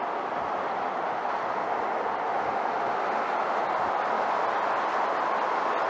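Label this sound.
vehicle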